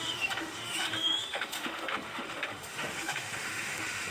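A 10 hp diesel water pump engine being hand-cranked to start: a run of irregular metallic clicks and clatter from the crank handle and engine over the first three seconds or so, over a steady low rumble.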